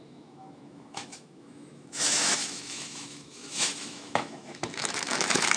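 Plastic packaging crinkling and rustling as hands handle wrapped items in a cardboard box: a few short rustles, then steady crinkling from about four and a half seconds in.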